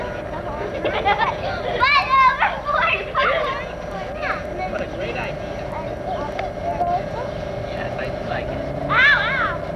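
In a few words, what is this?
child voice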